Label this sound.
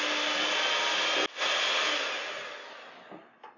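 hand mixer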